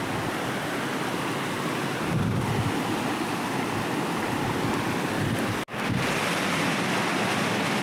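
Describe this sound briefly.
Steady rush of water running over rocks in a stream.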